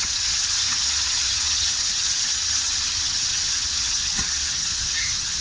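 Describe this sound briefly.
Raw shrimp tipped into hot oil in a stainless steel frying pan.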